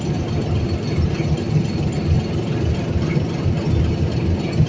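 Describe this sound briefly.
Small river ferry's engine running steadily while the boat is under way, a low, even drone with a constant hum.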